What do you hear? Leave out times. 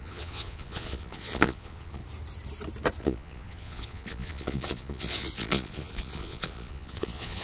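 A cardboard speaker box being opened and plastic-wrapped speakers handled inside it: irregular scraping, rustling and light knocks of cardboard and plastic.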